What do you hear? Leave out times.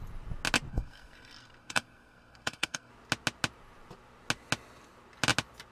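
Irregular crackling and popping from the Marantz 2500 receiver's speaker: the fault of its crackly tuner section, which cuts in and out and is being traced through the IF chip and transistor.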